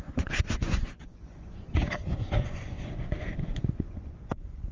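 Close-up scraping and knocking handling noise over a low rumble, with many irregular sharp clicks.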